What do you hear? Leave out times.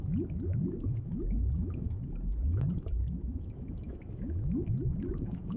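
Underwater bubbling and gurgling: a steady stream of low, rising glugs with a few faint clicks.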